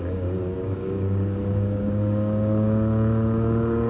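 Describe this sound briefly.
An engine running steadily, its pitch slowly creeping up.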